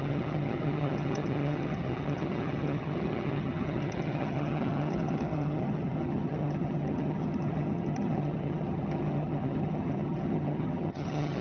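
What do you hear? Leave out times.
Steady cabin noise of a Boeing 747-400 in cruise: the even rumble and rush of engines and airflow heard from a passenger seat.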